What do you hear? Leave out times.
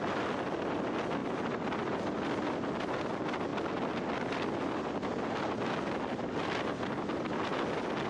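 Steady wind noise rushing over the microphone of a scooter moving at road speed, with no engine note heard.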